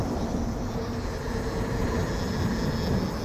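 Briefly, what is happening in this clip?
Santa Cruz mountain bike rolling fast down a concrete path: a steady hum of knobby tyres on the pavement under heavy wind rushing over the helmet camera's microphone.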